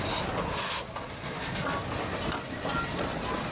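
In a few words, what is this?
steam locomotive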